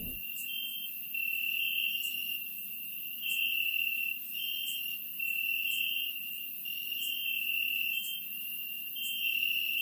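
Crickets chirping: a steady high trill that pulses in and out unevenly, its pitch shifting a little between pulses, over a faint low hum.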